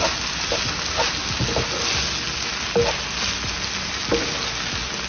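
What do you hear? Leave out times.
Shrimp and pineapple fried rice sizzling in a hot pan as a wooden spatula stirs and tosses it.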